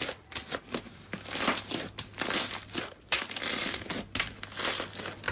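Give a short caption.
Inflated orange slime being pressed, squeezed and kneaded by hand.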